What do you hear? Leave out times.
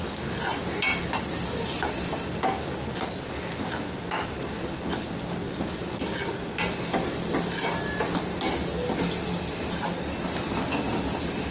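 Chopped onions, garlic and green chillies sizzling in oil in a stainless steel kadai, while a steel spoon stirs them, clinking and scraping against the pan at irregular moments.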